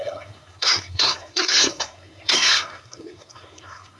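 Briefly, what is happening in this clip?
Spatula scraping and clattering against a wok as stir-fried vegetables are tossed, in short irregular strokes over a faint low steady hum. The stirring is working a cornstarch slurry evenly into the sauce as it thickens.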